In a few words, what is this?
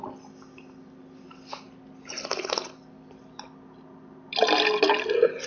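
wine sipping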